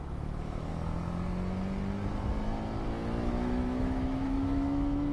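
TVS Apache RR 310's single-cylinder engine pulling hard under acceleration, its note rising steadily as the bike gathers speed, then dropping near the end.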